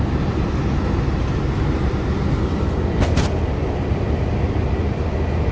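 Steady low rumble, with two short clicks close together about three seconds in.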